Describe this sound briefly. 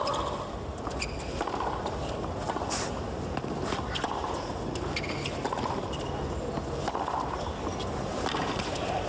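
Tennis rally on a hard court: a string of sharp knocks from racket strikes and ball bounces.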